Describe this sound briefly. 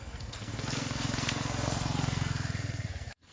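A motorbike on the road approaching.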